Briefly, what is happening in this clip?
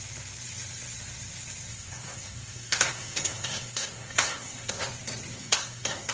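Food sizzling in hot oil in a metal wok, a steady frying hiss.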